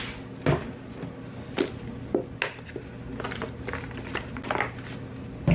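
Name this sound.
spice grinder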